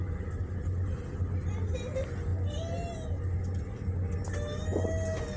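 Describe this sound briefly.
A boat's engine running steadily: a loud low drone that pulses evenly, with a couple of brief voices over it.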